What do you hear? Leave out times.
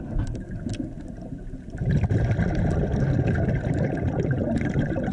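Scuba diver breathing through a regulator.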